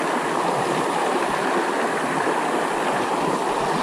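Small mountain creek running over shallow riffles and rocks: a steady rush of flowing water.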